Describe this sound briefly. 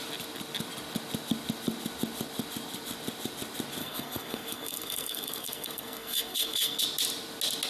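Flour being sifted through a plastic mesh sieve into a glass bowl, the sieve tapped by hand.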